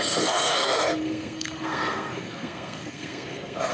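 A child eating pasta lets out a loud, breathy rush of air lasting about a second at the start, then quieter eating sounds follow as a spoonful of pasta goes into her mouth near the end.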